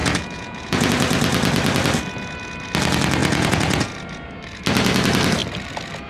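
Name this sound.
machine gun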